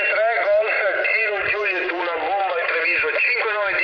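Another amateur radio station's operator talking over the air, heard through a portable transceiver's loudspeaker: a thin, narrow-sounding voice with no deep tones, received very strong.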